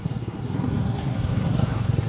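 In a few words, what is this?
vehicle engine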